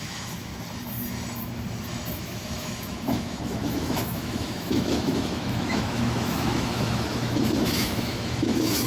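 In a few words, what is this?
train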